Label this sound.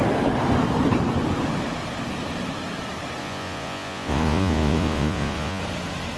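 waterfall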